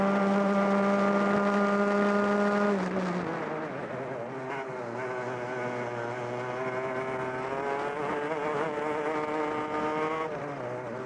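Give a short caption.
Two-stroke racing kart engine heard onboard, revving hard.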